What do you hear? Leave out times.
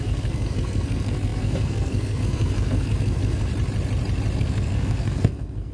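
Duramax LMM 6.6-litre V8 turbo-diesel idling steadily with the hood open.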